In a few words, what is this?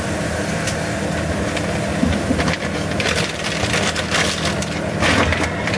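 running water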